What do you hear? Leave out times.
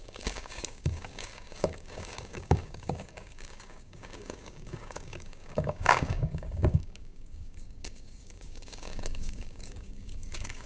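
Reformed gym chalk bars being crushed and crumbled by hand: a continuous dry, crunchy crumbling and crackling of pressed chalk and powder.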